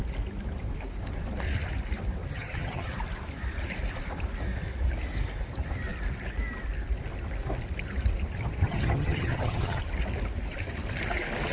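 Small waves lapping and splashing close to a microphone held just above the water surface, over a steady low rumble.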